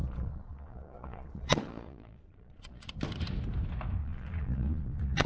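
Two rifle shots from a muzzle-braked 6mm BR precision rifle, about three and a half seconds apart, each a sharp crack. A low rumble of wind on the microphone runs underneath.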